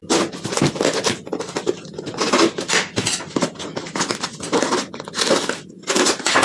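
A knife slitting the packing tape on a cardboard box, with the flaps being pulled open and tape torn: a series of irregular scrapes, rips and clicks.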